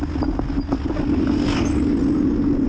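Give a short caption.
Wind and road rumble picked up by a camera on a moving bicycle's handlebars: a steady low drone with scattered rattles and knocks as the bike rolls over the pavement.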